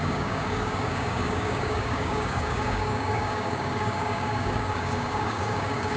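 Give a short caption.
ProtoTrak CNC lathe running a threading cycle on a 4140 steel ACME thread: steady spindle and drive noise with a few faint constant tones.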